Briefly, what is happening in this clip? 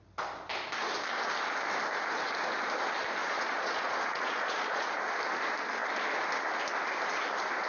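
The final piano chord dies away.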